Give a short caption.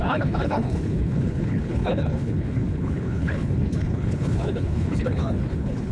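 Steady wind noise on the microphone over the wash of surf, with faint voices now and then.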